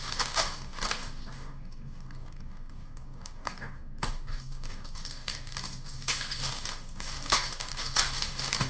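Foil hockey card pack wrapper crinkling as it is handled and torn open by hand, with the cards inside rustling, in several bursts.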